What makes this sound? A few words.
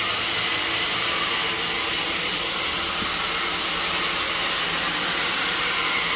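carpet cleaning machine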